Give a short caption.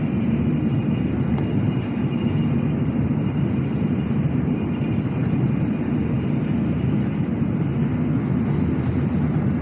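Steady low rumble of a Nozomi Shinkansen bullet train running at high speed, heard from inside the passenger cabin.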